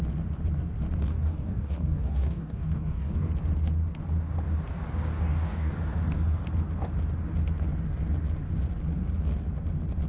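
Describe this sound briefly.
Steady low rumble of wind and road noise from riding a bike.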